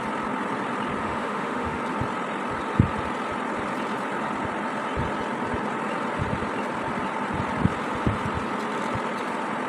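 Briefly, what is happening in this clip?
A steady background hum with two faint constant tones, broken by scattered soft low bumps as the embroidery hoop and the phone are handled.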